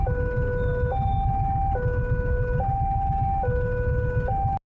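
Railway level-crossing warning alarm sounding a steady two-tone high-low chime, each tone held just under a second, the signal that a train is due and the barrier is down. Motorcycle engines and traffic rumble underneath, and the sound cuts out abruptly near the end.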